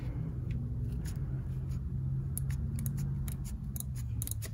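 Micrometer's ratchet thimble clicking as it is screwed closed on a telescoping bore gauge: a scatter of light, sharp clicks, most of them in the second half. The ratchet slips once the spindle meets the gauge, so each reading is taken at the same pressure.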